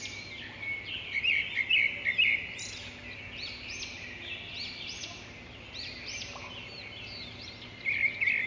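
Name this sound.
bird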